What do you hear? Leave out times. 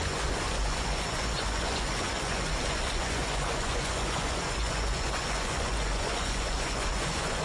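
Waterfall pouring into a pool: a steady, unbroken rush of falling water, with thin steady high tones faintly above it.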